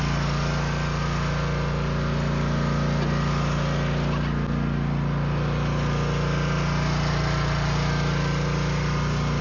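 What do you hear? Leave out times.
Zero-turn riding mower engine running steadily at close range, with no change in speed.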